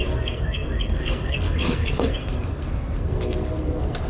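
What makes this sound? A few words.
bird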